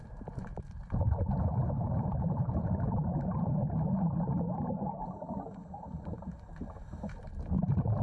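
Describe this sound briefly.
A diver's breathing regulator heard underwater.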